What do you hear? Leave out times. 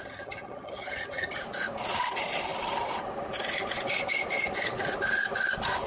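Turning gouge cutting a wooden vase blank spinning on a wood lathe: a steady hiss of shavings peeling off the wood, broken by many brief gaps.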